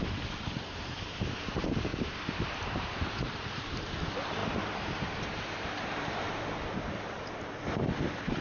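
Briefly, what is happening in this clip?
Wind buffeting the microphone over water noise from a small fishing boat under way, with a faint steady motor hum and scattered knocks.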